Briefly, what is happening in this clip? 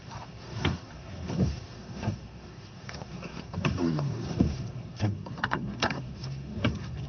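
A car heard from inside the cabin.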